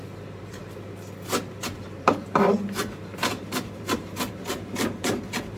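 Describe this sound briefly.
Kitchen knife chopping an onion on a wooden cutting board.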